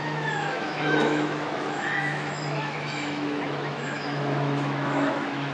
Unnamed Road, Belfast, UK - Botanic Gardens-Exit Strategies Summer 2021
Recording of people engaged in a conversation, children running and shouting around, strollers being pushed, sports activities being played in the green space, bicyclists and their bells, and a calm natural setting with the bird chirps.